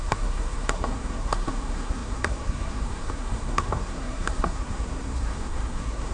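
Computer keyboard and mouse clicking: about a dozen short clicks at irregular intervals, several of them in quick pairs, over a faint low hum.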